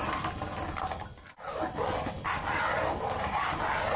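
A steel spoon stirring and scraping a thin batter of ground moong dal, sugar and water around a steel kadhai, in short repeated strokes. The stirring is kept up without a break so the paste doesn't settle and stick on the bottom. The sound briefly cuts out about one and a half seconds in.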